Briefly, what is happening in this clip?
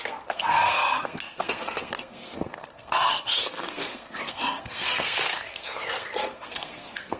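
Close-miked biting and chewing of spiced, gelatinous head meat: the meat is torn off with the teeth and chewed with wet, irregular mouth sounds.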